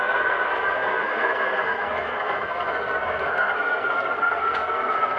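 HO scale model diesel locomotive running along the layout track with a cut of freight cars: a steady whine that slowly drops in pitch, over a hiss of rolling wheels on rail with a few faint ticks.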